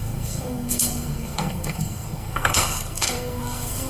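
A handful of sharp, separate clicks of a utensil knocking against a frying pan while the last bits are picked out of it, one pair close together just past the middle.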